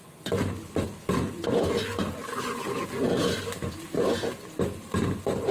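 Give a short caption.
Chopped onions sizzling as they fry in oil in a metal pot.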